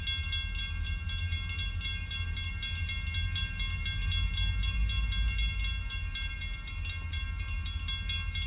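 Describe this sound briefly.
Two EMD SD40-2 diesel locomotives approaching with a deep, steady rumble that grows slowly louder.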